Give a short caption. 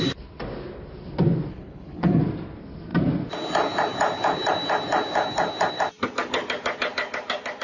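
Forging sounds in several short cuts.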